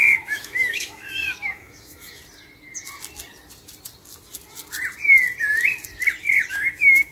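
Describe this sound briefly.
A songbird singing in short, quick warbling phrases, three or four bursts with pauses between them.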